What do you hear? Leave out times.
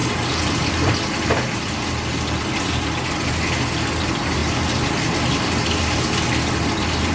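Water boiling in a stainless steel steamer pot on the stove, a steady bubbling hiss with a few small pops.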